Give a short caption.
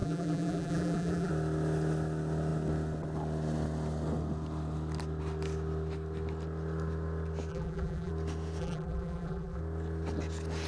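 A motorboat engine running at a steady speed, with water and wind rushing past.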